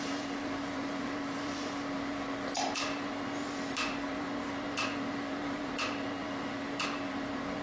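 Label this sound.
laser machine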